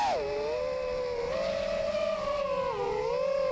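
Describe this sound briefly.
FPV racing quadcopter's brushless motors (RMRC Blue Series 2600kv) and propellers whining, heard through the onboard camera.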